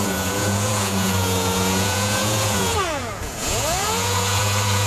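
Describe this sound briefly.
Pneumatic random orbital sander dry-sanding body filler on a car door, running with a steady whine.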